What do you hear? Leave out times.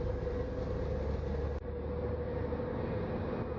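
2004 Gillig Low Floor 30-foot transit bus driving, heard from inside the cabin: a steady engine and road rumble with a held whine.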